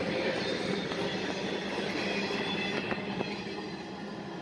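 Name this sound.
freight train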